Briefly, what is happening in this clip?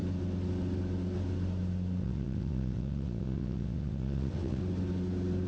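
Fishing boat's engine running steadily, a deep even drone.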